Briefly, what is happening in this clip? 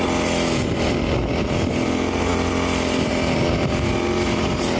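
Brush cutter's small engine running steadily at high speed while cutting grass, its pitch wavering up and down without pause.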